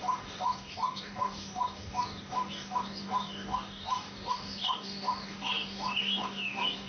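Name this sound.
waterhen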